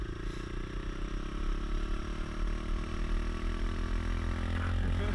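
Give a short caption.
Kawasaki KLX110 pit bike's small single-cylinder four-stroke engine running under way.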